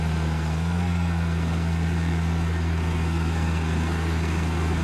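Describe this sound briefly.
Heavy earthmoving machine's diesel engine running steadily.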